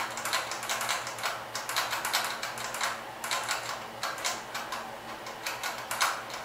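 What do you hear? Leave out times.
Bursts of rapid dry crackling and clicking from a mother rat in her nest of shredded paper bedding.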